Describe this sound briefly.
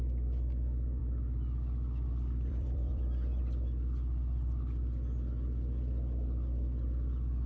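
Sportfishing boat's engine running steadily with a low, even hum.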